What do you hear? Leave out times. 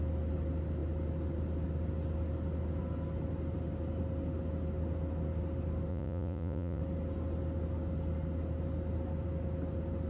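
Cabin noise of an Airbus A320neo in flight: a steady, loud rumble of the engines and rushing air, with a steady drone-like tone running through it.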